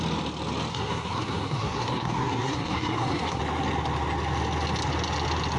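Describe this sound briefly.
Sonalika DI-50 RX tractor's diesel engine running steadily while it drives a rear-mounted rotary tiller through dry soil.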